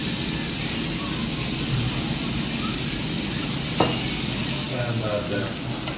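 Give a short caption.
Chunks of raw pork neck, belly and jowl sizzling steadily on a hot round tabletop barbecue grill.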